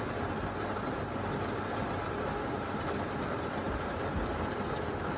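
Heavy rain falling on a truck's roof and windows, heard from inside the closed cab as a steady, even hiss with a low rumble underneath.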